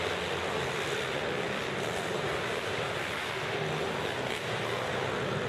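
Several small mini-motocross pit bike engines running and revving together on the track, blended into a steady, loud sound.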